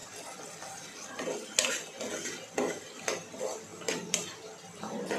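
A steel spoon stirring peas and chopped vegetables in a cooking pan, clinking and scraping against the pan in a string of knocks that starts a little over a second in.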